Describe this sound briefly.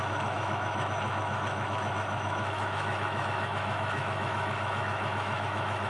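Small metal lathe running steadily, its motor and spindle giving an even hum with a constant whine, while it turns an aluminium rod being skimmed clean with a carbide-insert tool.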